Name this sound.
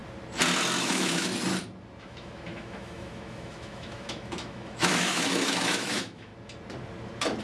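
power drill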